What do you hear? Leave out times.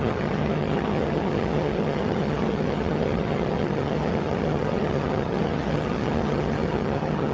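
Heavy ocean surf breaking and washing around pier pilings: a loud, steady rush of waves and foam with no single breaker standing out.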